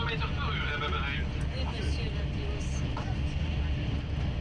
Thalys, announcement, 300 km/h
Promotional tour of Thalys train from Liège to Brussels. Conductor's announcement that max. speed of 300 km/h has just been reached. Binaural. Zoom H2 and OKM ear mics.